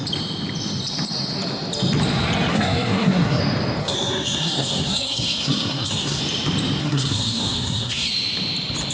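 Basketball bouncing on a hardwood court, with many short, high-pitched squeaks of sneakers on the wooden floor as players run and cut, echoing in a large gym hall.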